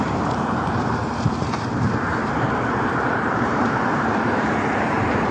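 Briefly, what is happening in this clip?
Street traffic: cars passing one after another on a busy road, a steady rumble that swells as each goes by.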